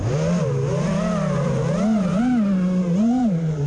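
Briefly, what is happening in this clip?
Motors of a small FPV quadcopter running in flight, their whine rising and falling constantly with the throttle.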